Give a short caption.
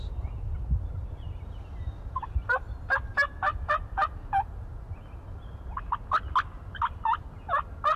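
Turkey yelping, loud and close.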